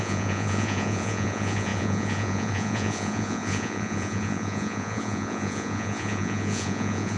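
Steady low hum with a constant rushing noise, the drone of a fan or motor running, with a few faint clicks.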